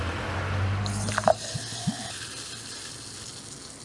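Cola poured from a plastic bottle into a glass, with a few gurgles in the first couple of seconds, then the carbonated drink fizzing as its foam head rises, the hiss slowly fading.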